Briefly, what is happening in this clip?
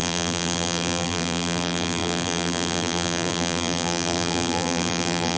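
Electric hair clippers running steadily, buzzing as they cut short hair close around the ear.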